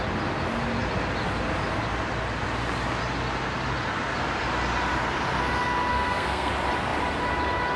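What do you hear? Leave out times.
Transap D-2801 diesel locomotive approaching light engine: a steady low engine drone and rail rumble mixed with road traffic noise.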